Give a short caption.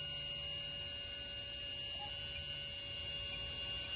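DJI Avata FPV drone's motors and propellers left spinning on the ground after a crash, a steady high whine of several tones.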